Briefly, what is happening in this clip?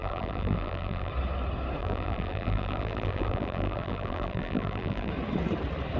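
AgustaWestland Merlin 101 helicopter's three turboshaft engines running: a steady whine made of several high tones over a constant low rumble.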